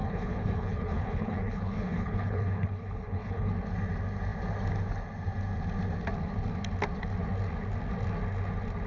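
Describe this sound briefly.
Steady wind rush and road noise from a camera mounted on a road bike at racing speed, with a few sharp clicks from the bike.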